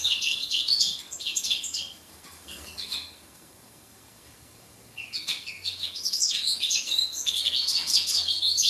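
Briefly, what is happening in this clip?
Male American goldfinch singing: long runs of rapid, high twittering and warbling notes, in three bouts with short pauses between them.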